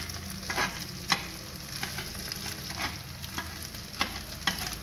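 Metal utensil tapping and scraping against a steel frying pan as scrambled eggs are chopped into pieces, with irregular sharp clicks over a steady sizzle of the eggs frying.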